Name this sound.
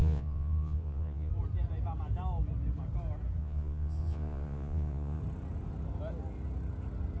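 car engine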